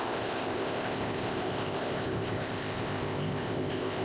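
Several Pro Mod dirt-track race cars' engines running hard together as the pack races through a turn. It is a loud, steady drone, with several engine notes wavering slightly in pitch.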